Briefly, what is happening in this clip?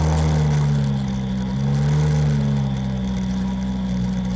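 Sea-Doo XP personal watercraft's two-stroke engine running steadily at speed over a rush of water and wind.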